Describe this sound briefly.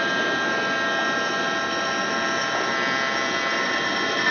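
CNC machining center milling AL6061 aluminium: the spindle at 8,000 rpm drives a 10 mm flat end mill through a contour cut under coolant, giving a steady whine of several high pitches over a hiss.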